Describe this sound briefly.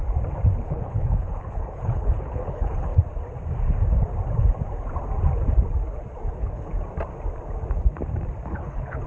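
Muffled underwater water noise heard through a submerged camera's waterproof housing: a low, uneven rumble of water moving past as it is pushed along, with scattered small clicks and knocks.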